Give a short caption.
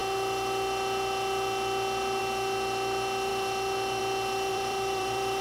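Harig EZ-Surf II CNC surface grinder running with its grinding-wheel spindle at speed and the hydraulics on: a steady hum with a constant whine that does not change, smooth and quiet as the axes are jogged.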